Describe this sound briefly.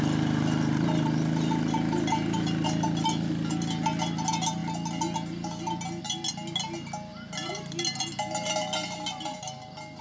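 Bells on a herd of cattle clinking and clanking over and over as the animals move about.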